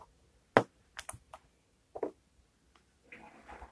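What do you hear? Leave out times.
Plastic Lego bricks clicking as they are pressed onto a model and handled: several sharp, separate clicks.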